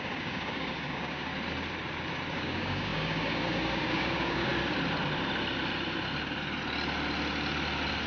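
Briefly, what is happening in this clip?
Diesel engines of two ACE 12XW hydra cranes running under load during a lift.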